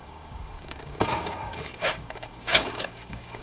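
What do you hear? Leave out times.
A cardboard box being opened and handled: its flaps and the packed contents give several separate knocks, scrapes and rustles.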